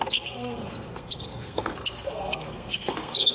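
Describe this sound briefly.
Tennis rally on a hard court.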